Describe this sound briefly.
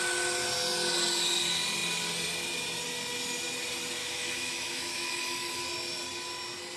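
HK 450 PRO TT, a 450-size electric RC helicopter, in flight: the steady high whine of its brushless motor and drive gears, made of several tones held together. The pitch shifts slightly as it manoeuvres.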